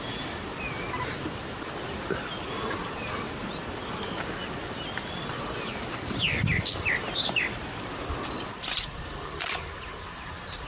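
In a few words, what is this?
birds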